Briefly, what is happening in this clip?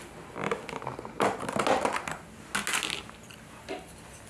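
Clear plastic takeaway salad container being opened.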